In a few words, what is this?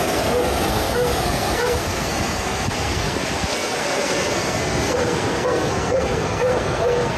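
animal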